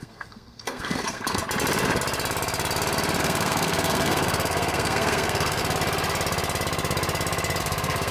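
Tecumseh OHH50 5 hp single-cylinder go-kart engine starting on the second try: a brief first attempt, then cranking that catches about two seconds in. After that the engine runs steadily with a fast, even firing beat.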